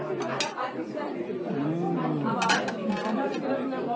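Metal serving utensils clinking against stainless steel chafing pans amid a room full of people chatting. A few sharp clinks come near the start, and the loudest comes about two-thirds of the way through.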